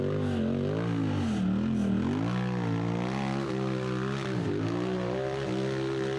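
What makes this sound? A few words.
race buggy engine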